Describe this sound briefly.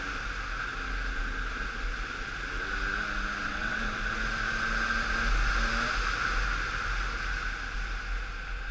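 Enduro dirt bike engine heard from the rider's helmet, its pitch rising and falling as the throttle is worked along the trail.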